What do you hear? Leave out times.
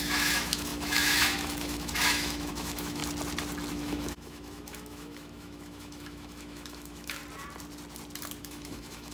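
Steak spice being shaken from a hand-held shaker over raw steaks.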